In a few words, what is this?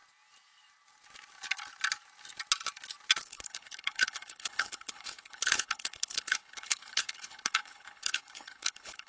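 vacuum cleaner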